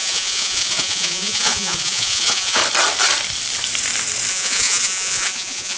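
Tomahawk steak sizzling steadily on an electric grill. About three seconds in comes a short, louder rustle as a styrofoam takeaway container is handled.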